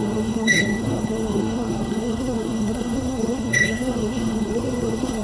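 Hamilton Beach microwave oven's keypad beeping as buttons are pressed: three short high beeps, about half a second in, three and a half seconds in and near the end, over a faint steady hum.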